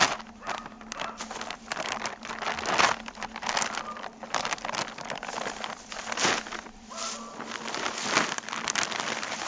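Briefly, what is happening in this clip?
A compost sack being torn open by hand without a knife and handled.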